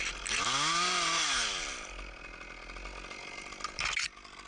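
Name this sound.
chainsaw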